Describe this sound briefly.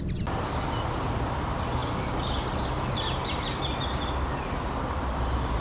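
Outdoor ambience: birds chirping now and then over a steady low rumble.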